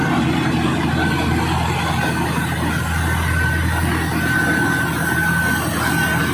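Diesel engine of a Plasser & Theurer 09-16 CAT track tamping machine running steadily, a low hum. A thin high tone comes and goes several times over it.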